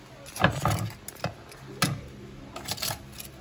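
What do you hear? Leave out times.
A ceramic plate set down and metal kitchen tongs clicking and knocking as they grip a whole roast chicken on a wooden cutting board: a string of sharp, irregular clicks and knocks.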